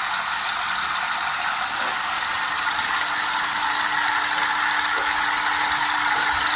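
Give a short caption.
Many thin streams of water falling from the spillways of a two-tier tabletop waterfall fountain into the basins below, a steady splashing.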